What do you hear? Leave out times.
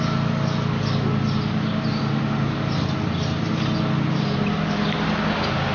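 A steady low mechanical hum, with faint short bird chirps scattered over it.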